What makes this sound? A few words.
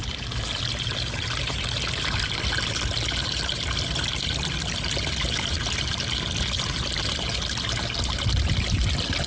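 stream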